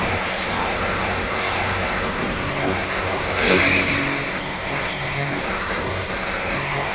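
Steady rush of water from a boat's wake churning behind the stern, with a brief, brighter surge of hiss about four seconds in.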